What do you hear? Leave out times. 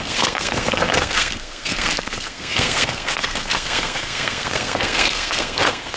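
Tarp rustling and crinkling as it is handled, lifted and folded.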